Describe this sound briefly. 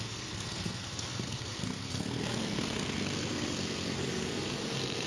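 Motorcycle engines idling with an even pulse.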